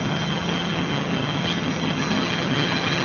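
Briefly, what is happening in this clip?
Double-stack intermodal freight train rolling by: a loud, steady rumble of wheels on rail and cars passing.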